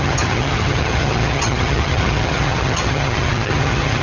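Phoropter sphere wheel clicking through its detents as it is turned step by step, adding plus power to blur the patient's eye. There are about four clicks, a little over a second apart.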